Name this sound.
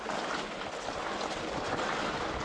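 wind noise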